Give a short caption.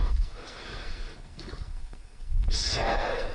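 A man breathing hard with exertion during suspension-strap rollouts.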